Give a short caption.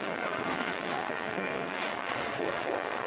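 Iyotetsu 3000 series electric train running, heard from inside the front car: a steady whine with wheels clicking over rail joints.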